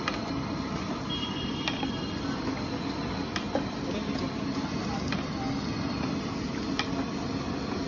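A steady low rumble, with faint metallic clinks every second or so as a long steel rod stirs thick masala in a large aluminium pot.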